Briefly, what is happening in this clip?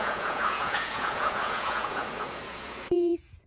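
Dog grooming dryer blowing.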